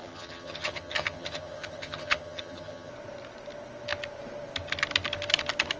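Typing on a computer keyboard: short runs of keystrokes, thickest in the second half, over a faint steady hum.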